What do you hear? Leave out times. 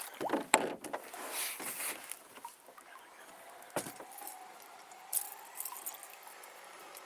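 Knocks and clatter of gear against a small boat's hull.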